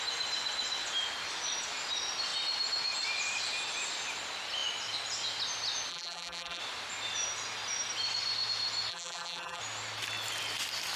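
Birds chirping and calling outdoors: many short, overlapping chirps and whistles. A run of sharp clicks or rustles starts near the end.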